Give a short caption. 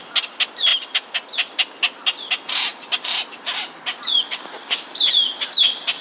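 Young grackles calling.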